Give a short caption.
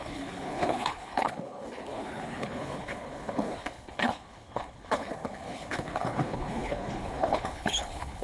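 Skateboards on a concrete skatepark.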